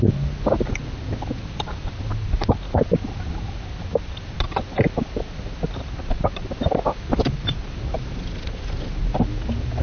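Irregular clinks, taps and knocks of hand tools and metal parts being handled while engine covers and mounts are taken off, with one bright metallic clink near the middle.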